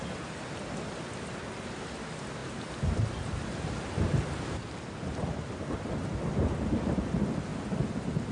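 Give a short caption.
Wind buffeting the microphone.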